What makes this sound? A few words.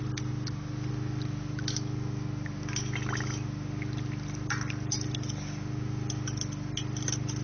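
dog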